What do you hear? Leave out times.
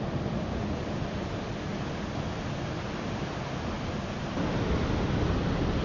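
Rushing water of small cascades and a waterfall pouring over mossy rocks into pools, a steady, loud hiss of water with no pitch.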